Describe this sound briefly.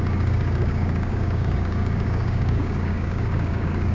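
Small motorboat's engine running steadily at low speed with an even low hum.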